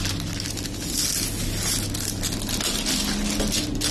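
Clear plastic sheeting crinkling and rustling in irregular crackles as a plastic-covered craft canvas is pressed flat and handled, over a faint steady low hum.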